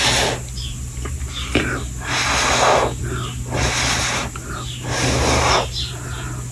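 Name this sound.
breath blowing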